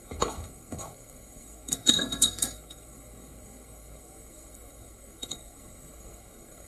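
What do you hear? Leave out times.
Scattered light clinks and knocks of small hard objects being handled on a craft table.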